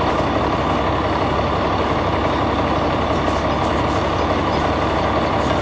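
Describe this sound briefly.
Caterpillar C9 ACERT inline-six diesel of a 2004 Neoplan AN459 articulated transit bus, heard from inside the bus. It runs steadily.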